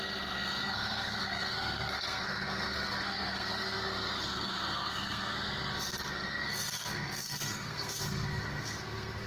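Fiat 640 tractor's diesel engine running steadily as it pulls a trolley heavily loaded with sugarcane. A cluster of sharp clicks and rattles comes about two-thirds of the way through.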